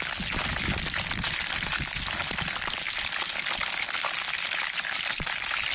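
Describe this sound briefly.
Fish pieces deep-frying in hot oil in an iron pan over a wood fire: a steady, dense sizzle full of fine crackles.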